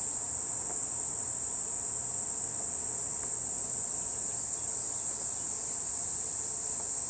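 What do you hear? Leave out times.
A steady, high-pitched insect chorus: an unbroken trill that keeps the same pitch and level throughout.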